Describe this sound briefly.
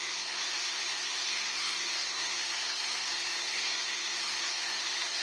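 Work Sharp Ken Onion Edition electric belt sharpener running steadily, its abrasive belt grinding the steel of a chisel with an even, continuous hiss.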